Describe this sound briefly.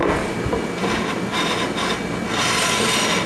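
A banana being scraped and rubbed against a ceramic plate as it is bitten and pushed around by mouth.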